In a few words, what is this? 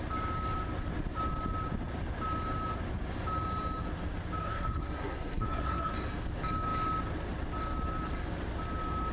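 backup alarm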